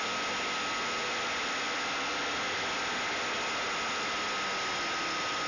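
Loud, steady hiss with a constant high-pitched whine, picked up by the onboard audio of an RC glider's FPV camera in flight.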